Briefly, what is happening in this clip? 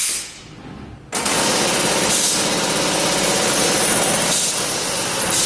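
Wilcom AutoTuft TM3040 robotic tufting machine with its Mk3 pneumatic tufting head running, a rapid steady mechanical hammering with a hiss as it shoots yarn into the backing cloth.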